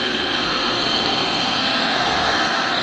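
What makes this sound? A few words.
heat gun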